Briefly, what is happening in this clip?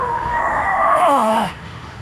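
A man's strained yells while pressing a heavy axle bar overhead.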